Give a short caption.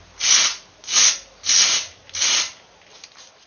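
Aerosol foam can fired from a homemade cardboard web shooter.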